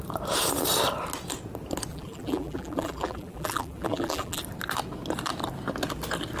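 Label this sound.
chewing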